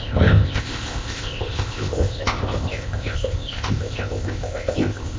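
Chickens clucking and calling in many short, quick notes. A pig grunts loudly once, about half a second in.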